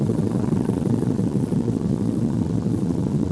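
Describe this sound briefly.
Hastings diesel-electric multiple unit approaching and passing close by.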